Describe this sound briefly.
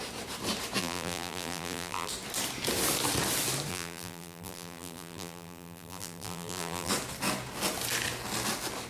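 Folding knife blade sawing and slicing through packing tape and cardboard on a taped box, in irregular scrapes and strokes, with the tape crinkling and tearing as the flaps are pulled open.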